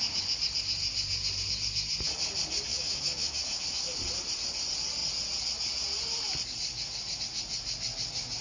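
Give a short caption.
Chorus of insects buzzing steadily, a high-pitched sound made of very fast pulses.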